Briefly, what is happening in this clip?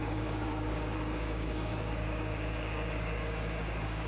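Tractor engine running steadily, driving a clay mixing machine that pushes out wet clay.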